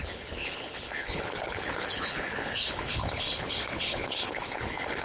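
Wild hogs at a feeder, heard faintly: scattered clicks and rustling from their feet and rooting, with a quick run of short squeals about halfway through.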